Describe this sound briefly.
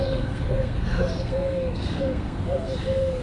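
A dove cooing.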